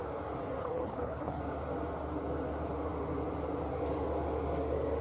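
Steady drone of a patrol ship's engines and machinery, heard from its open deck while the ship is under way, with an even rush of wind and water over it.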